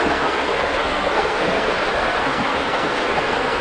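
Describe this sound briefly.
Steady rushing of water, an even unbroken roar of water pouring below.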